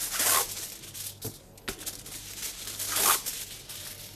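Aluminium foil being crinkled and torn as a lid: two loud rustling rushes, about half a second in and again about three seconds in, with small crackles between.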